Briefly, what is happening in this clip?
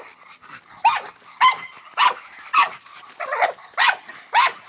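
Pit bull-type dogs barking.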